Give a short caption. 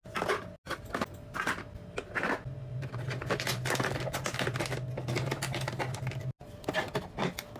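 Storage containers and snack packets being handled: a steady string of clicks, taps and knocks as plastic baskets, jar and bamboo lids are picked up, opened and set down.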